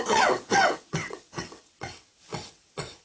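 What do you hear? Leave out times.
A person coughing over and over in fits: runs of short, rapid coughs, with brief quieter pauses between the fits.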